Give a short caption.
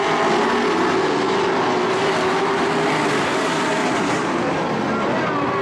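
A pack of late model stock cars racing on a paved oval, their V8 engines running hard together, several engine notes rising and falling over one another as the cars pass.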